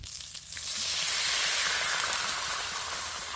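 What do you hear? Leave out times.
A chunk of pork searing in a hot wok, sizzling steadily, with a few sharp clicks of metal tongs.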